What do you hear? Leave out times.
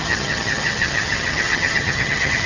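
Waterfall rushing steadily over rocks.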